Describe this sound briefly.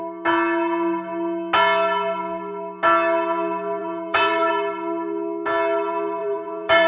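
Swinging church bell ringing in an even peal.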